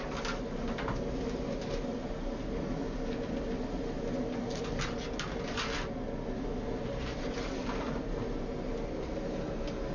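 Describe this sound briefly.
Busy bakery kitchen: repeated short clatters and knocks of trays, dishes and utensils being handled over a steady hum.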